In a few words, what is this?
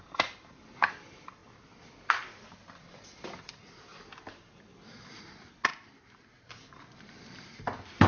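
drill housing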